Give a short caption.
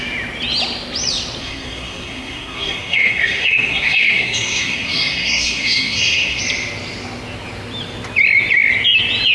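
Birds chirping and singing in a steady background chorus.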